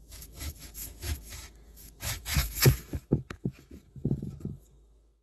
Sound effects > Objects / House appliances
FOODCook-Samsung Galaxy Smartphone, CU Lemon, Slice Nicholas Judy TDC
A lemon being sliced.